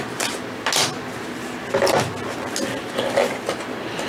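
Small box cutter slitting the tape seal on a cardboard trading-card box, then the box being handled: soft scrapes and clicks, the loudest about one and two seconds in.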